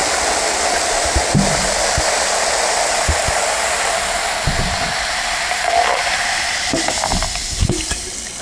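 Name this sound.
pouring liquid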